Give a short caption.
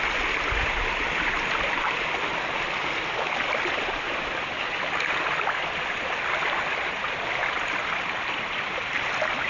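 Shallow stream flowing steadily over a stony bed.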